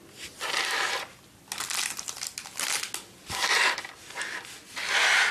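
Small plastic zip bags of craft supplies crinkling as they are handled and pushed about on a table, in several bursts with a few sharp clicks.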